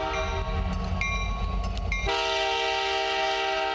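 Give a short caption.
CN freight diesel locomotive approaching a grade crossing, its engine rumbling while it sounds its horn in a series of short and long blasts.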